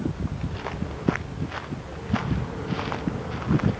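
Irregular footsteps scuffing and crunching on gravel near the microphone, several a second, with a faint steady hum underneath from about halfway in.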